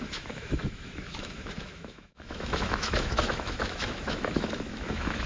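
Mountain bike rattling and clattering over a rough, rocky trail, with a steady rushing noise and many sharp knocks. The sound cuts out for an instant about two seconds in, then comes back louder.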